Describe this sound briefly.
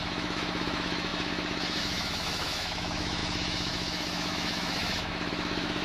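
Homemade engine-driven circular sawbench ripping jenitri wood planks. The engine runs steadily with a fast, even pulse, and the blade's cutting hiss rises and falls several times as boards are pushed through and pulled back.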